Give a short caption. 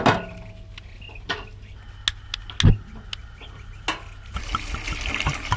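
Small birds chirping throughout.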